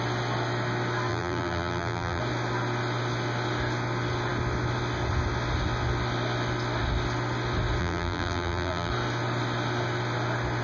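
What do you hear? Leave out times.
Steady low electrical hum of aquarium equipment.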